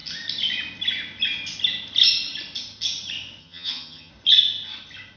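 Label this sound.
budgie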